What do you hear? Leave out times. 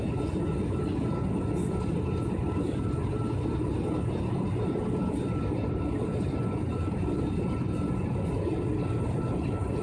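Steady cabin noise of a jet airliner in flight, heard at a window seat beside the wing-mounted turbofan engine.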